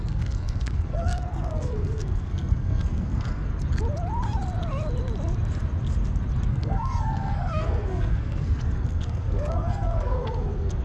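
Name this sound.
kitten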